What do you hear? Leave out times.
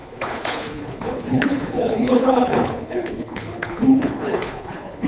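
Table tennis balls clicking off bats and tables in quick, irregular succession from several rallies going on at once, over background chatter of voices.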